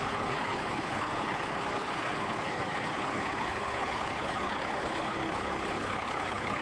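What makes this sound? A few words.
diesel truck engine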